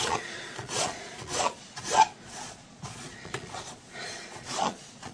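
Kitchen knife slicing a peeled raw potato into rounds on a cutting board: a series of short, irregularly spaced cutting strokes, each a soft crunch through the potato ending on the board.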